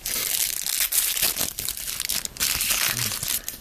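Foil wrapper of a trading-card pack being torn open and crinkled: a crackly rustle with several sharp, louder rips, dying away shortly before the end.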